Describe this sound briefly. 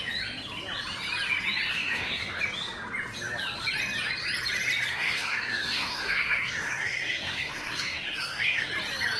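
Many white-rumped shamas singing at once: a dense, unbroken tangle of overlapping rising and falling phrases and chattering calls.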